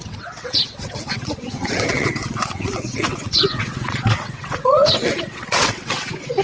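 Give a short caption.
Children's scattered wordless calls and squeals, imitating monkeys.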